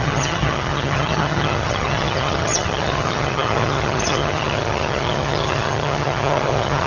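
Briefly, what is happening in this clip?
Several short bird chirps over a steady low rumble from a diesel locomotive still far off down the line, approaching slowly.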